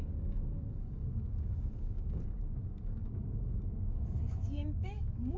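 Mazda 3 Turbo hatchback's 2.5-litre turbocharged four-cylinder engine and its tyres on the road, heard from inside the cabin as the car is driven hard through a lap; a steady low rumble.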